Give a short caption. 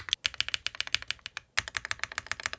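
Continuous fast typing on a Qwertykeys Neo80 tenkeyless mechanical keyboard with HMX Cloud linear switches and GMK Hennessy keycaps, built with no foam: a dense run of keystroke clacks.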